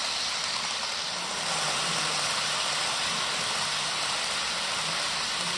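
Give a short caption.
HO scale model trains running past on sectional track: a steady rush of small metal wheels rolling on the rails, with a low wavering hum underneath.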